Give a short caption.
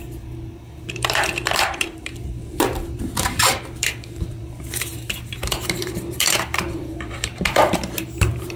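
Hard plastic parts of a toy being handled, clicked and fitted together, with irregular small clicks and knocks and a faint steady hum underneath.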